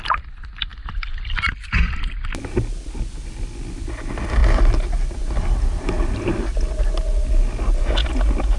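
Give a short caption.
Underwater sound from a spearfisher's camera: irregular sharp clicks, knocks and gurgling over a low rumble.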